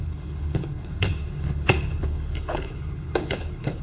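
Scattered sharp clicks and taps, about half a dozen, as a blender's plastic lid and glass jar are handled and pressed onto the motor base, over a steady low hum.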